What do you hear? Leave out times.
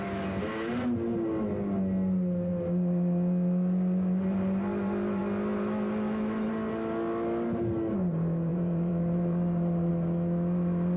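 Citroen C2 VTS's 1.6-litre four-cylinder engine pulling hard at racing pace, heard from inside the stripped cabin.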